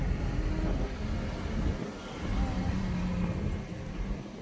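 A moving car heard from inside its cabin: a steady low rumble of engine and tyre noise on the road.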